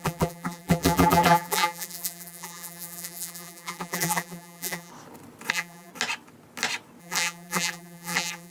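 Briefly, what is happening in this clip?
Santoku knife chopping garlic cloves directly on a hard countertop: irregular sharp knocks of the blade on the surface.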